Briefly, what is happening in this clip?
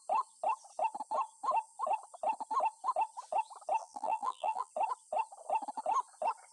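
White-breasted waterhen calling.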